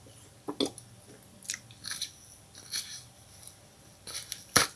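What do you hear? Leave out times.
Sponge crunching and crackling.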